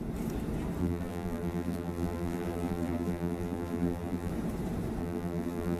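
Cabin noise of a Boeing 737-400 taxiing after landing: a steady low rumble from its CFM56-3 engines at idle and the airframe rolling along the taxiway.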